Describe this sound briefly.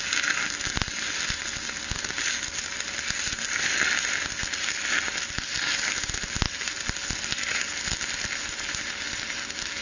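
Stick (SMAW) arc welding a bead on thin sheet metal: the arc crackles and sizzles steadily, throwing spatter the whole time.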